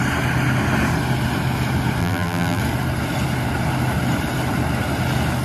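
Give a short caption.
Combine harvester running steadily while harvesting corn: an even, low engine drone.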